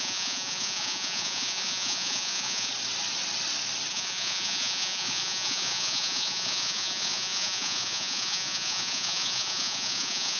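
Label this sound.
frying fish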